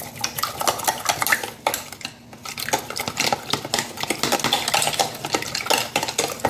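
Chopsticks stirring and beating an egg mixture in a plastic container, clicking and tapping quickly and irregularly against its sides and bottom.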